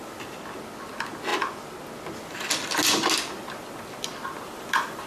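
Light clicks and knocks of a laptop hard drive and the laptop's internal metal and plastic parts being handled and fitted into the drive bay, a few at a time, with the loudest cluster about halfway through.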